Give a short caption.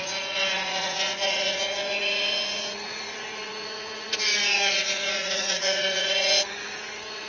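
Bosch 12V cordless planer (GHO12V-08) running with a steady motor whine, cutting along the edge of an LP engineered-wood siding board in four passes. Each pass adds a louder hiss of chips being shaved off, and the whine drops slightly under the load.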